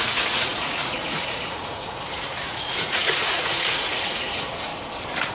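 Insects droning in one steady high-pitched tone, with a few short rustles or crunches about three, four and five seconds in.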